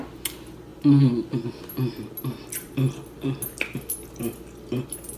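A sharp click, then a woman mumbling low, indistinct words in short broken phrases while eating.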